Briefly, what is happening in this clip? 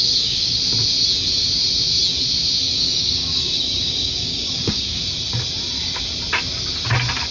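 Steady high-pitched insect chorus, typical of crickets or similar insects in a garden.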